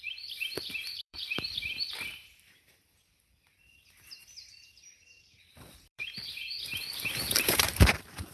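A songbird singing rapid strings of short chirps, twice, with footsteps snapping and crunching on dry branches and brush. A heavier step lands near the end.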